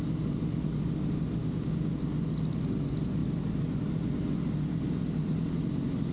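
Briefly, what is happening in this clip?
Kawasaki ZX-6R's inline-four engine idling steadily in stopped traffic.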